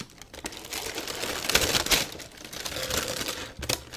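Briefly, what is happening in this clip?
Thin white tissue paper crinkling and rustling close to a microphone.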